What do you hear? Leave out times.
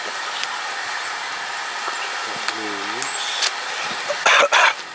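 Steam locomotive working a train away from the station, its exhaust and running noise under people talking nearby.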